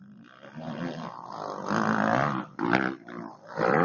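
Motocross dirt bike engine revving hard as the bike comes closer and passes nearby, getting louder from about a second in. It rises and falls in pitch with the throttle, with sharp surges near the end.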